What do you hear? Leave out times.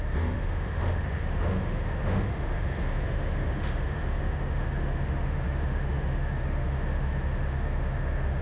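Semi truck diesel engines idling steadily, a low even rumble with a thin steady high whine over it.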